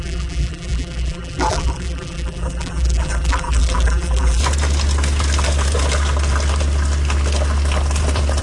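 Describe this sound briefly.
Hot pandan agar-agar mixture being poured from a saucepan into an aluminium cake tin: liquid pouring and splashing into the tin.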